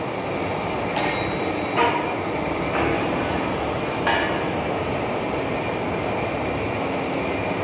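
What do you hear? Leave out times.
150-ton deep-draw hydraulic press's power pack running, its electric motor and pump giving a steady hum.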